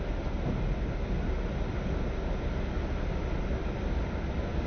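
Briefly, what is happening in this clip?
Land Rover Discovery driving on a snow-covered road, heard from inside the cabin.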